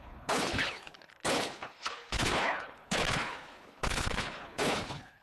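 Seven loud, sudden bangs, about one a second. Each dies away over half a second, several trailing a falling whistle.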